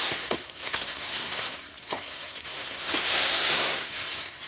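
Clear plastic bag crinkling and rustling as a body shell is pulled out of it, loudest near the start and again about three seconds in, with a few light clicks.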